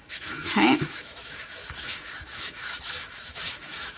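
A hand smearing wet craft paint across cardboard in repeated back-and-forth strokes, with a faint rubbing scrape at each stroke.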